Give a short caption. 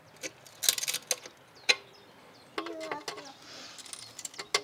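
Pliers chipping and nibbling at rough stone at the edge of a window opening to make room for a glass pane: scattered sharp clicks and small cracks at irregular intervals.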